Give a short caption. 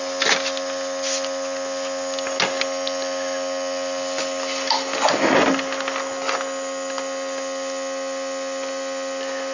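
Small battery-powered smoke machine's air pump running with a steady hum, holding pressure inside a headlight housing for a leak test. A few brief handling clicks and rustles sound over it.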